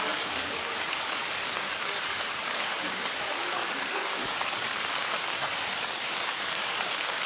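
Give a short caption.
Steady rain falling on a pool and wet concrete: an even hiss flecked with small drop ticks.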